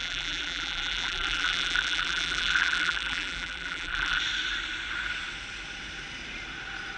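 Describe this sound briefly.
Paramotor engine and propeller running steadily, with wind rushing past.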